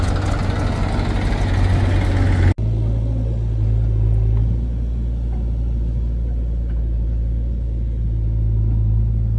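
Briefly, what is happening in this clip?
Heavy diesel engines of a backhoe loader and tractors running steadily.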